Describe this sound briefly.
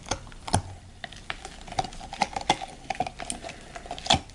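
Irregular clicks and taps of a glazed ceramic skull being pried and popped out of a silicone rubber mold by hand, the silicone snapping and rubbing against the ceramic.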